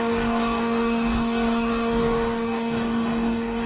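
Electric fuel transfer pump running with a steady hum, pumping fuel from a farm tank through the hose into a skid steer.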